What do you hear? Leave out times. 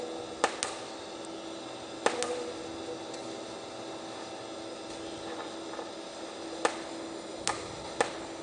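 TIG (gas tungsten arc) welding arc running with a hand-fed filler rod.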